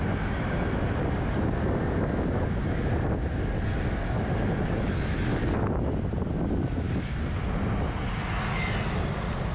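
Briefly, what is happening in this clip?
Motorcycle riding through city traffic: wind buffeting the microphone over engine and road noise.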